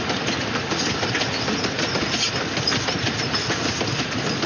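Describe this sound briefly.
Loaded sugar cane bins of a 2 ft gauge cane train rolling past close by, their wheels clicking and clattering steadily over the rail joints.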